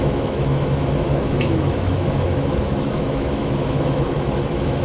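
Room tone: a steady low mechanical hum with a faint hiss.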